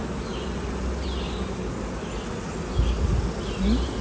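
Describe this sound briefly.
Honeybees buzzing around an open hive, a steady hum.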